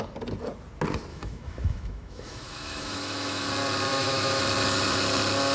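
A few light knocks, then a power tool starts about two and a half seconds in and runs with a steady, high whine that grows gradually louder.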